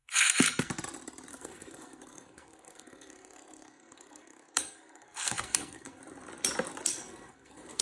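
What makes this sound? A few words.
spinning top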